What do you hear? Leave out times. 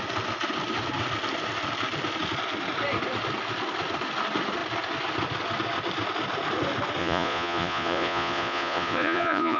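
Steady rush of a stream of water pouring into the water of a well, even and unbroken, with a thin steady high tone running through it.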